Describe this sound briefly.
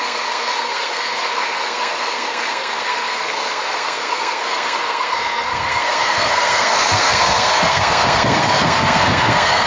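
Hot-air popcorn-popper-style coffee roaster running, a steady fan rush with a thin whine, as the beans tumble in a roast that has reached first crack.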